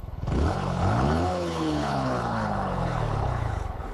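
Yamaha MT-15 V3's 155 cc single-cylinder engine revved once while standing, heard close to the exhaust. It rises from a pulsing idle in about a second, then falls back more slowly to idle near the end.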